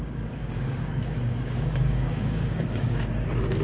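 Freezer running with a steady low hum, with a few faint light clicks over it.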